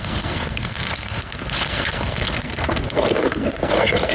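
Wood campfire crackling and popping. About three seconds in, raw sausages go into a hot oiled frying pan over the fire and start to sizzle.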